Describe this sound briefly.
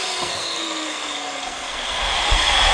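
Evolution steel chop saw with its carbide-tipped blade running steadily and cutting through 3-inch angle iron.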